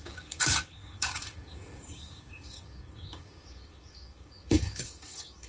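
Two sharp clicks, about four seconds apart, each followed by a few lighter ticks, from handling the sticks and metal frame of a homemade bird trap. Faint bird chirps come in between.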